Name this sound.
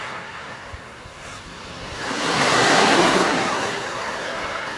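sea waves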